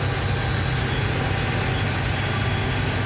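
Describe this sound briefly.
Large air-conditioning outdoor unit running: a steady low hum under an even rush of air from its fan.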